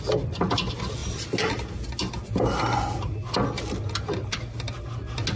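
Scattered light metallic clicks and taps from a hand working among the PTO idler pulley, tension spring and cable under a Craftsman T1500 lawn tractor, with a faint steady low hum beneath.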